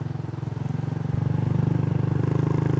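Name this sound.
motorcycle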